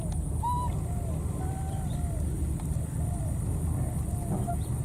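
Baby macaques calling: short, rising-and-falling cries, about two a second, over a low steady rumble.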